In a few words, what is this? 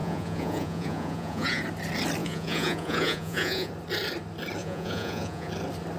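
puppy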